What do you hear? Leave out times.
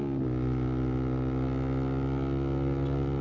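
Yamaha R15 V3's 155cc single-cylinder engine through an R9 aftermarket racing exhaust, accelerating with revs climbing.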